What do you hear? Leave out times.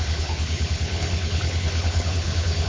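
Large diesel engine idling.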